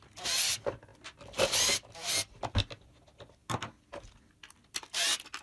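Short whirring bursts from a cordless drill driving screws into the wooden gearbox lid, two of them near the end, between scrapes and a couple of clicks of the wooden gearbox being handled.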